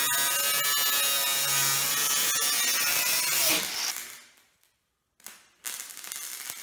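Angle grinder with a cut-off wheel cutting through a car's sheet-metal body panel, its whine wavering in pitch as the wheel bites, for about four seconds before it cuts off. A quieter hiss starts near the end.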